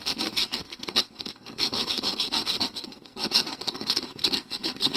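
Metal spoon scraping the top layer off a CD in rapid repeated strokes, flaking the disc's coating off as glitter. A short pause about three seconds in.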